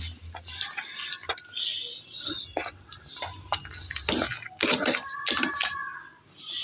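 Spoon stirring thick, bubbling carrot kheer in a pan: wet squelching and scraping with scattered clicks, the loudest knocks about four to six seconds in. The kheer has cooked down to a thick, nearly finished consistency.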